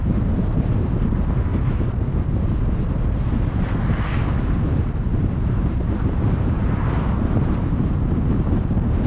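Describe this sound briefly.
Steady low rumble of wind buffeting the microphone, mixed with road noise from a moving car, with a few brief hissing swells along the way.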